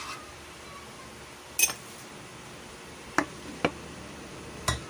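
Four short clinks of a cooking spoon against a metal wok and steel bowls: the loudest about two seconds in, two close together past the middle, and a duller knock near the end.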